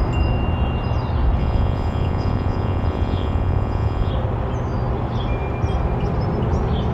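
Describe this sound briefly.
Two small metal-tube wind chimes hanging in a lemon tree, ringing now and then in a light breeze.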